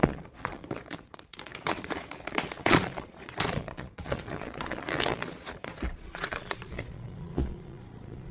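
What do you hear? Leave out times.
Plastic courier mailer bag crinkling and crackling in irregular bursts as it is handled and torn open.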